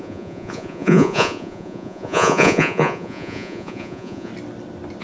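A man coughs and clears his throat in two short fits, about a second in and again at about two and a half seconds, with a mouthful of whole canned sardine, skin and bone included.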